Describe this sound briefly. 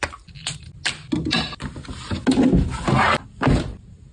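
Glass perfume bottles and other small items being picked up and set down: a run of sharp clicks, clinks and knocks.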